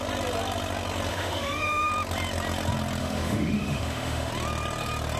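Diesel tractor engine running hard in a pulling competition, a deep steady drone that pulses in the second half, with a crowd shouting over it.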